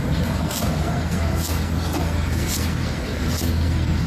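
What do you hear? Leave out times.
Knife chopping fresh green herbs on a round wooden chopping block.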